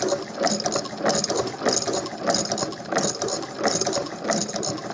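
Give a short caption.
Vintage Frister & Rossmann sewing machine stitching through cloth.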